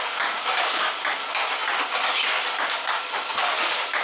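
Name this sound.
table tennis ball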